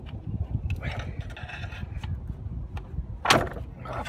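Clatter of hand tools working on a car's clutch assembly, with one short, sharp knock about three and a half seconds in.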